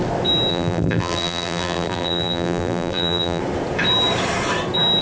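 Hospital patient monitor beeping steadily, a short high beep about once a second, with soft swells of hiss underneath.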